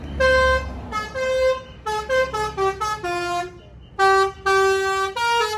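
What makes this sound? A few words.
bus horn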